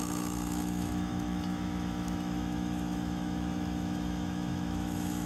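Nespresso capsule coffee machine's pump buzzing steadily as it brews espresso; it starts suddenly and holds an even, low hum.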